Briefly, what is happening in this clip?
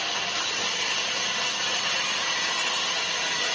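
Vertical band saw ripping a thick timber beam lengthwise.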